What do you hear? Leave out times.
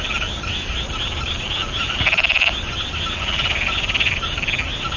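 Chorus of rice-paddy frogs: many overlapping pulsing croaks blend into a continuous trill.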